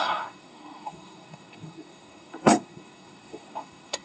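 A man's sharp, hissing breath, then quiet with faint clicks and one loud, sharp knock a little under three seconds in.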